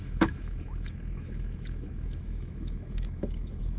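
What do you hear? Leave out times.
A small boat on the water while a gill net is hauled in and fish are taken from it: a steady low rumble with scattered sharp clicks and knocks.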